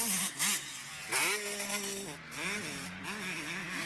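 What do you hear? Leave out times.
Several motocross dirt bike engines revving hard and easing off as the bikes ride past, the pitch climbing and dropping with each throttle change and often overlapping.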